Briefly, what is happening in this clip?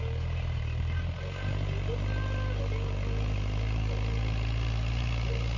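Mahindra 575 DI XP Plus tractor's four-cylinder diesel engine running steadily under load while pulling a tine cultivator through dry soil.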